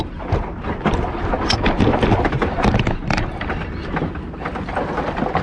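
Low rumble of wind buffeting the microphone, with irregular sharp clicks and knocks throughout.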